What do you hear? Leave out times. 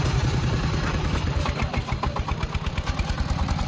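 The 24-horsepower single-cylinder diesel engine of a three-wheeled công nông truck, loaded with sand, running under way with rapid, even firing pulses.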